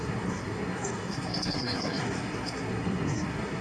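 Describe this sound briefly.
Lakeside ambience with birds chirping.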